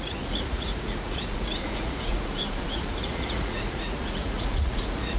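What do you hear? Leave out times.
Small birds chirping in quick runs of short high notes over a faint steady outdoor background.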